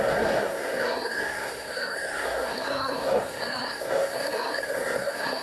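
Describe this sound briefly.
Electric drill with a 35 mm hinge boring bit cutting a concealed-hinge cup hole into a laminated board.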